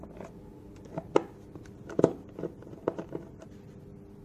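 Screwdriver working the metal screws out of a KTM Duke 250's plastic air-filter box cover: a handful of light clicks and taps, the sharpest about a second and a half and two seconds in, over a faint steady hum.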